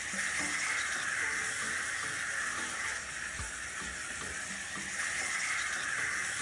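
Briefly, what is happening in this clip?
Tomato curry sauce with boiled eggs sizzling steadily in a pan on a gas hob as it is stirred, with a few faint knocks.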